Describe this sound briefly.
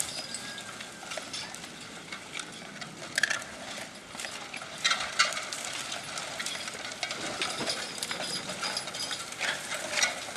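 Horse-drawn tractor disc harrow working plowed ground: a steady crackling, scraping hiss of soil and clods breaking up under the disc blades, with a few sharp knocks scattered through it.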